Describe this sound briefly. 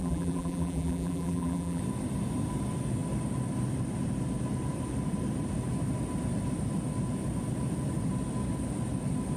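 Steady, loud drone of a small propeller plane heard inside the cabin in flight: engine and propeller noise, with a thin steady whine above it.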